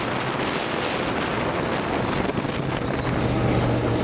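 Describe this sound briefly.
Arctic Cat Wildcat 1000 side-by-side's V-twin engine running at speed on a dirt track, mixed with tyre noise and wind buffeting the microphone. Steady throughout, with the engine note swelling now and then.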